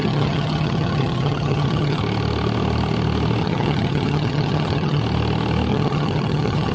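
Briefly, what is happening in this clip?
Sonalika tractor's diesel engine running steadily under load, driving a wheat thresher through its PTO, with the thresher's drum running alongside.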